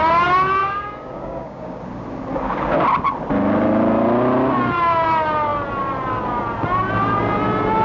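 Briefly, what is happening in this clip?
Police motorcycle's mechanical siren wailing, its pitch winding up and falling away in long slow glides, over a low engine rumble.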